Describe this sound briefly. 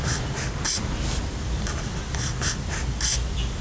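Fine-tip marker pen scratching on lined notebook paper while writing letters: faint, short, irregular strokes.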